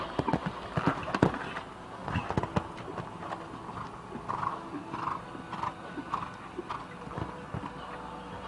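Hoofbeats of a horse cantering on a sand arena, an uneven run of soft strikes with the sharpest about a second in. Near the end a heavier strike as the horse lands from a jump.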